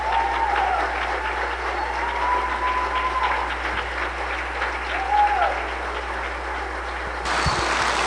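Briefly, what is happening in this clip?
A church congregation applauding.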